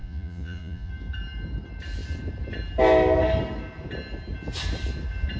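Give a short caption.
Norfolk Southern diesel locomotives rumbling past with a steady high whine.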